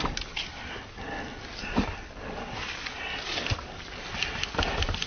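Irregular knocks, clicks and rustling: handling noise picked up by a camera mounted on an airsoft rifle as the rifle is carried and swung, with a couple of heavier thumps near the end.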